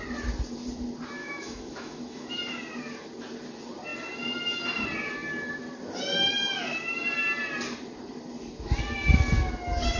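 Young tabby cats meowing again and again, about six high-pitched meows. A low rumble comes in near the end.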